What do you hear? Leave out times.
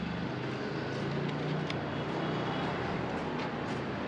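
Street traffic: a motor vehicle's engine running close by.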